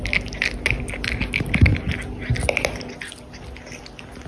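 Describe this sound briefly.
Domestic cat crunching dry kibble, a run of irregular crisp crunches.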